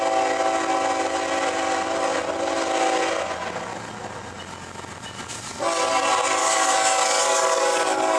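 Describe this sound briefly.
CSX ES44AH locomotive's air horn blowing as a loaded coal train approaches.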